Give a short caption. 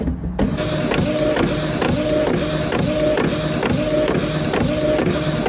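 Inkjet printer printing.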